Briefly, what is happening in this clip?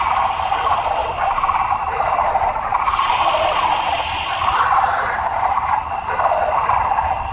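Sound-designed Velociraptor call blended from modern bird and reptile sounds.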